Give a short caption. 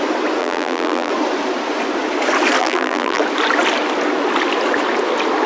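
River water rushing and splashing around a camera held at the surface by a swimmer in a swift current, sped up to double speed. It is a steady rush.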